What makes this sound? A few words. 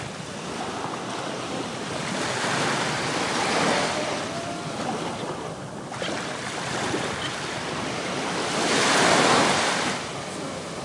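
ocean waves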